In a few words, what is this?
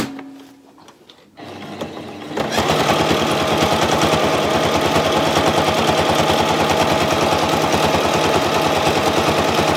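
sewing machine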